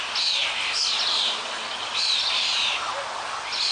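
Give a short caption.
Small birds chirping and calling over a steady background hiss.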